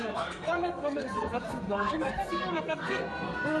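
Speech: a woman talking into a handheld microphone, with the chatter of other voices around her.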